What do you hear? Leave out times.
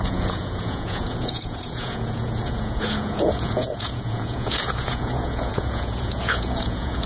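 Metal collar tags and leash clip jingling in irregular clicks, with grass rustling, as a Chinese crested dog rolls and rubs its back on a lawn.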